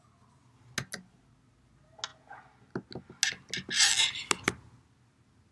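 A run of sharp, separate clicks and taps from hands handling the recording device, with a short rustle about three and a half seconds in.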